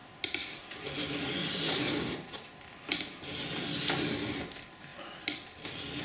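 Knife blade being drawn across a wet medium-grit diamond sharpening stone: three slow scraping strokes starting about half a second in, each beginning with a light click as the edge meets the stone.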